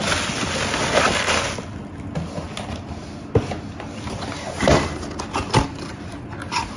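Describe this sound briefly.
Packaging and a cardboard box being handled.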